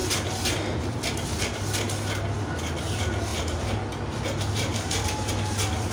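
Paper pattern pieces rustling and sliding on a tabletop as they are handled, in short irregular scrapes, over a steady low hum.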